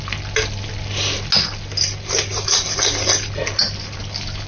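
Spoon clicking and scraping against a pan while stirring, a string of short knocks and scrapes with the sharpest about one and a half seconds in.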